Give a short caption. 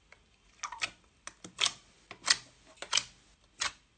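Fingertip poking into a sheet of clear slime, each poke popping trapped air with a sharp click.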